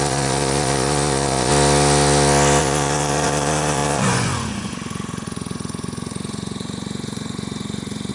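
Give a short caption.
Makita MEM427 26cc four-stroke brush cutter engine idling.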